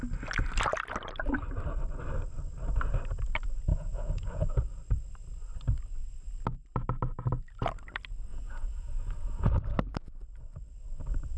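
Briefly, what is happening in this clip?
Underwater sound from an action camera in its waterproof housing: water rushing and churning past it, with many knocks and rattles against the housing as a hooked pike shakes on the lure, over a faint steady high whine.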